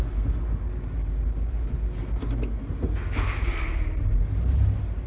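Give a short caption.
Car in motion heard from inside the cabin: a steady low engine and road rumble, with a few sharp knocks and rattles.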